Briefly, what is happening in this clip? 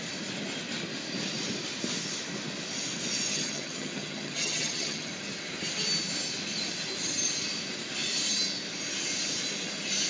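Loaded ballast hopper cars of a freight train rolling past, their steel wheels clattering on the rails with repeated high squeals.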